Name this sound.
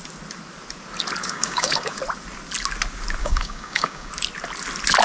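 water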